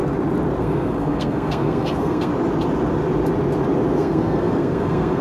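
Steady in-flight cabin noise of an Airbus A320 heard from a window seat beside the wing engine: a deep, even rumble of jet engine and airflow. A few faint light ticks sit on top between about one and a half and three and a half seconds in.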